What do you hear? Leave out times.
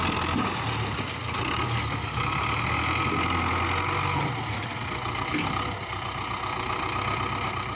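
Belarus 510 tractor's diesel engine working under load to pull a heavily loaded trolley stuck in mud.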